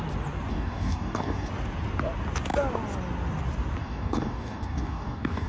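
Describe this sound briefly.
Tennis ball rally on a hard court.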